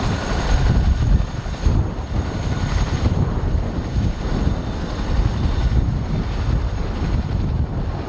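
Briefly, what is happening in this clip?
CH-47 Chinook tandem-rotor helicopter taxiing with both rotors turning and its twin turboshaft engines running: a steady, deep, uneven rotor rumble with a thin high turbine whine over it.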